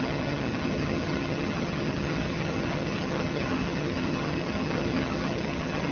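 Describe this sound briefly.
Milling machine spindle turning a boring bar that cuts metal inside a forklift steering axle housing bore: a steady mechanical running noise with faint steady tones.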